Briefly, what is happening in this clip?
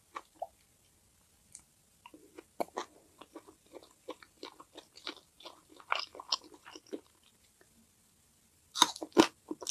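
Close-miked eating sounds.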